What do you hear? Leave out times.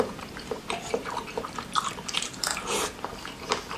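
Close-miked eating.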